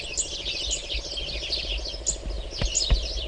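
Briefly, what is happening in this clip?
Many small birds chirping and twittering in a dense, continuous chorus, with a faint steady hum and a low rumble underneath.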